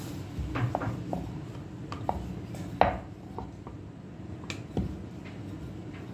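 Metal spoon spreading sauce over a flatbread on a wooden board: a few scattered light clicks and knocks as the spoon scrapes and taps, the loudest about two and a half seconds in.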